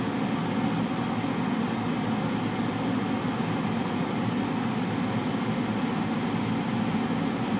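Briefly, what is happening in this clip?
Car air conditioner/heater blower running steadily, a low, even rush of air through the vents.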